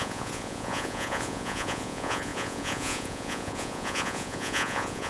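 A felt-tip pen writing on paper: faint, short strokes that come at uneven intervals as words are lettered.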